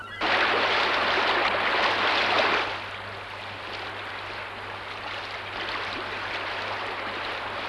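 Rushing white water of river rapids, a steady hiss-like rush. It is louder from just under half a second in, then drops to a softer, even rush about two and a half seconds in.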